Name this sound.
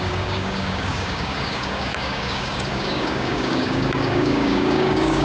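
vehicle engine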